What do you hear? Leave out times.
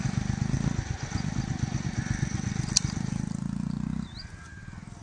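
Motorcycle engine running as the bike rides along a dirt track.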